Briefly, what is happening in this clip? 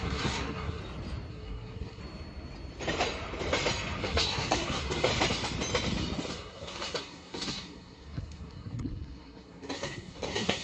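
Freight cars of a Union Pacific mixed freight train rolling past, their steel wheels clattering over the rail in a steady clickety-clack over a low rumble.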